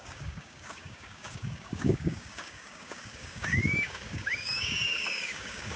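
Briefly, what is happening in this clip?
Thin streams of water pouring off a concrete culvert ledge and splashing onto the wet ground.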